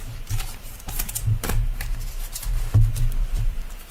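A stack of hockey trading cards being handled and slid through the hands: light, scattered card-on-card rustles and flicks, with a sharper click near the end, over a low steady hum.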